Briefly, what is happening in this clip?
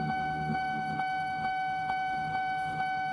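Railway level-crossing warning bell ringing continuously: a steady ringing tone struck again in a fast, even rhythm, which signals that a train is approaching and the barriers are down. Road traffic runs underneath.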